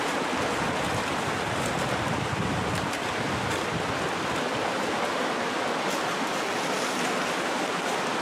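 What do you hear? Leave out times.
Steady outdoor rushing noise with a few faint ticks and rustles from birch bark being handled and laid on a pole shelter frame.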